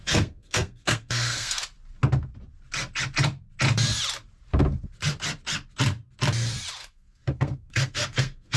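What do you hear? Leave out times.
Cordless drill run in many short trigger bursts with brief pauses between them, fixing the lower track of a sliding door to the floor.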